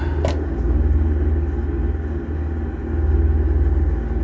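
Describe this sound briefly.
A steady low rumble, with a few short clicks as an oven's control knob is turned.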